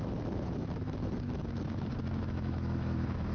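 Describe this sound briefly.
Honda Hornet 600's inline-four engine pulling hard on track, heard from an onboard camera with loud wind rush.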